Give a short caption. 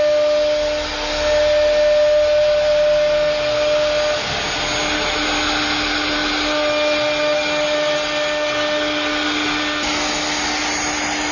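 CNC router cutting wood, its motor whining steadily over a noisy hiss.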